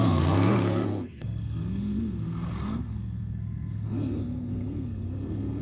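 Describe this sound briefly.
Off-road vehicle engines running throughout, with repeated revs whose pitch rises and falls several times.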